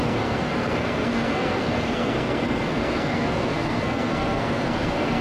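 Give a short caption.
Airbus A321 jet engines at takeoff power during the takeoff roll: a steady rushing noise with a low steady hum and a faint high tone.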